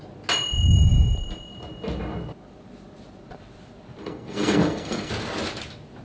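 Countertop toaster oven door pulled open with a clunk and a short metallic ring. From about four seconds in, the metal baking tray slides out along the oven rack.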